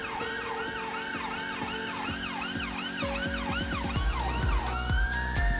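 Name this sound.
police siren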